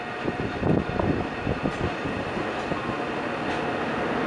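Class 22E electric locomotives hauling an empty ore train pass close by, running with a steady noise and several heavy knocks, the loudest about a second in.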